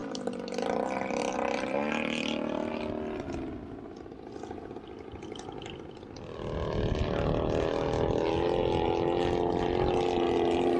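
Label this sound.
RC airplane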